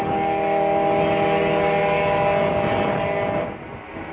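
A ferry's horn sounding one long, steady blast of several tones at once, stopping a little under four seconds in.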